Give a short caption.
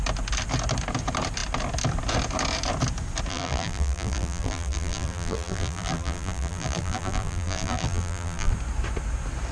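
Irregular small clicks, taps and scrapes of a plastic trim removal tool prying at the edges of a truck's plastic dash trim panel, working it loose, over a low steady hum.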